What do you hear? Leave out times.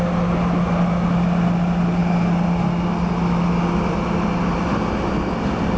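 A train of heritage passenger cars rolling slowly past on the rails: a steady rumble of wheels with a low hum. Wheels click over rail joints.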